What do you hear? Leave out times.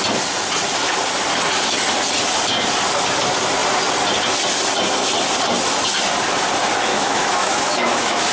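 Steady hiss of a gas burner flame under a steel wok, with a metal ladle clinking and scraping in the wok as spinach curry is cooked.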